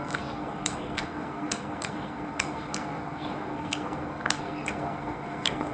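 Close-up eating with the fingers: rice and fish curry chewed with a string of sharp, wet mouth clicks and lip smacks, a couple a second, over a faint steady hum.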